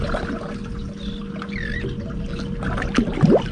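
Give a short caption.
Water lapping and trickling against the hull of a small fishing boat, with scattered soft knocks and a faint steady hum underneath.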